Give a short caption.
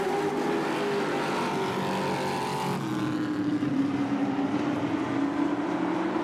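A field of race trucks running at speed on a short oval, several engines sounding together at once.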